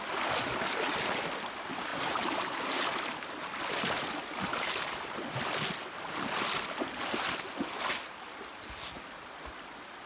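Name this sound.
footsteps in water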